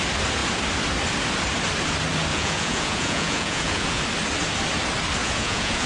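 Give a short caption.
Steady outdoor hiss of a forest glade.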